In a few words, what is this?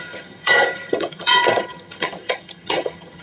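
spatula in pan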